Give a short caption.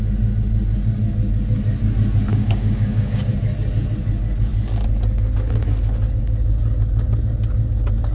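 A Pontiac Trans Am's performance crate engine idling steadily, a constant low rumble that carries into the cabin.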